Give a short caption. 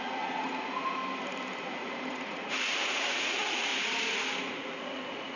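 Tokyo Metro subway train running through a tunnel: steady wheel-and-rail running noise with a faint motor whine.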